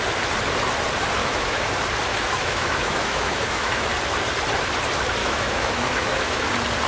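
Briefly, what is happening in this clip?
Steady rain falling on a shallow, rocky stream and its grassy banks, an even hiss of raindrops on water with the stream running over stones.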